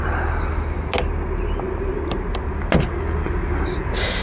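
Two sharp plastic clicks, the second louder, as the tow-hook cover in a Mercedes-Benz CLK's front bumper is pressed in and its clips snap into place.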